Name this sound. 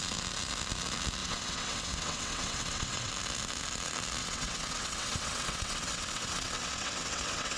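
welding arc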